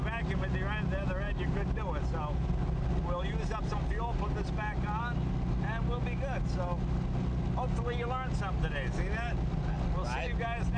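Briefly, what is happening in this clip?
Honda Z600's small air-cooled two-cylinder engine running steadily at cruising speed, a constant low drone heard inside the small cabin. Voices and laughter are heard over it.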